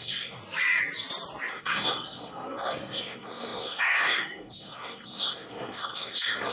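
Birds calling all around: many short, high-pitched chirps and calls, one after another every half second or so.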